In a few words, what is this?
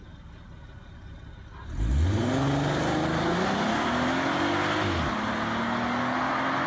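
car exhaust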